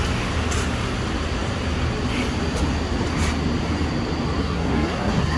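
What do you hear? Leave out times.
Street traffic noise from cars moving and idling along a town street, a steady low rumble.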